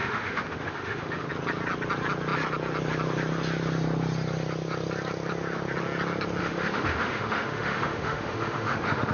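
A large flock of laying ducks quacking in a dense, continuous chorus. A steady low motor hum runs underneath from about two and a half seconds in.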